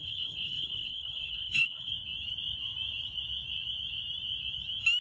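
Chorus frogs calling in a dense, unbroken chorus: males' breeding calls to attract females. A louder, short rising call from a nearby male stands out twice.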